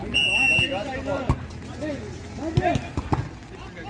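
A referee's whistle blown once, a steady high note lasting about half a second, followed about a second later by the sharp thud of the football being kicked to restart play. Players shout around it, and there are a couple of lighter knocks near the end.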